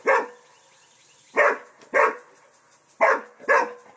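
English Springer Spaniel barking at a turtle: short, sharp barks in quick pairs, about half a second apart, with a pause of about a second between groups and three in a row near the end.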